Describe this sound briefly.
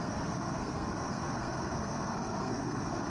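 Portable gas camping stove burner running at a high flame, a steady, even rushing noise.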